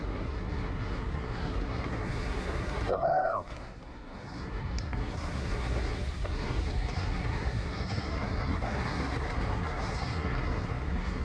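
Wind rushing over the microphone with the rumble and rattle of a mountain bike riding fast down a dirt singletrack. About three seconds in, a short pitched sound rises and falls.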